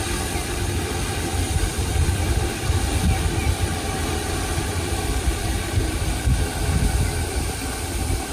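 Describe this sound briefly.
Hexacopter drone's six motors and propellers (DJI E2000 propulsion system) hovering with a steady, even hum made of many layered tones over a breathy hiss, broken by a few brief low rumbles.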